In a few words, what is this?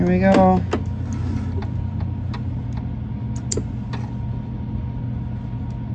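sewing machine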